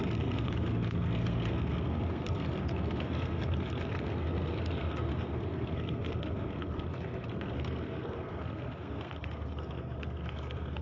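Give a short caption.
Steady rumble and hiss of road traffic, with faint scattered ticks.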